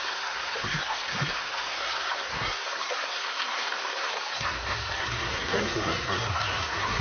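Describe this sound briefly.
Steady trickling of running water.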